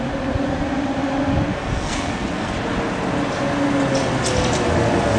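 Škoda 15Tr articulated trolleybus passing close by: a steady whine from its electric traction equipment, in a few tones that drift slightly in pitch, over tyre and road noise.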